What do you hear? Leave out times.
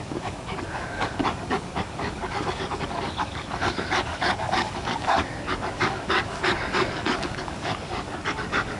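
Two large dogs panting while they play-wrestle, a quick run of breaths with scattered small clicks.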